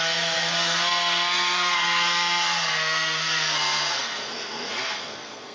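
Two-stroke chainsaw running at steady high revs high up in a tree, cutting; the note drops away about three and a half seconds in as the cut ends.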